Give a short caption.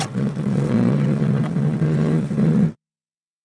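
Car cabin noise while driving slowly: a steady low engine and road hum, with faint voices.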